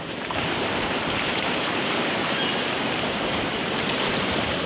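Small sea waves washing in among shoreline rocks: a steady rushing hiss of surf that swells a little about half a second in.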